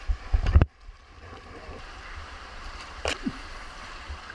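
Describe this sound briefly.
Whitewater river rushing and splashing around a hydrospeed board riding the current, with a steady hiss of moving water and scattered short splashes.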